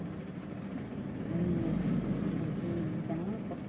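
City bus engine running, heard from inside the passenger cabin as a low steady rumble.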